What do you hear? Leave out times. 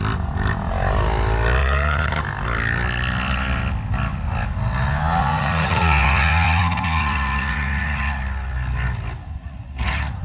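Dirt bike engines revving up and down again and again, the pitch rising and falling in repeated swells.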